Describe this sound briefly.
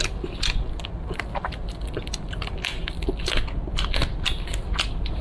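Shells of steamed black tiger prawns cracking and snapping as gloved hands peel them: an irregular string of sharp clicks and crackles.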